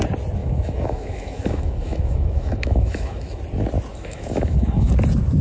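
Irregular crunching and scuffing of a dog's paws and a person's footsteps in fresh snow as the dog digs and bounds about, getting louder near the end.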